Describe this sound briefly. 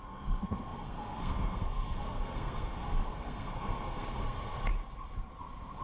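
Electric go-kart running on track: a steady electric-motor whine that drifts slightly in pitch, over heavy low rumble and wind noise.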